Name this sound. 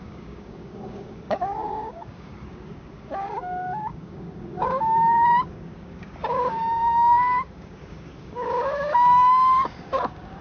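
chicken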